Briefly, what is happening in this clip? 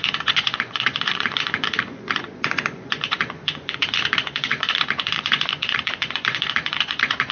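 Fast, continuous typing on a Daal custom mechanical keyboard with lubed, filmed Gateron Cream Soda switches, o-ring mounted, with GMK keycaps. A dense run of keystrokes is broken by a few brief pauses.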